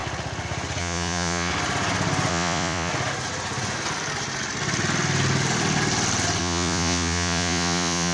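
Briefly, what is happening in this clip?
A small engine running steadily.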